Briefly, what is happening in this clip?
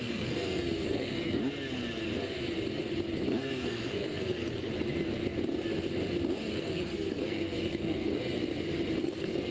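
A pack of vintage twinshock motocross motorcycles idling and revving together. Throttles are blipped again and again, so rising and falling revs overlap all the time.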